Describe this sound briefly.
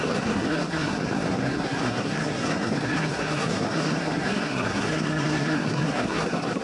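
Ferry's engines running with a steady low drone under a constant rushing noise.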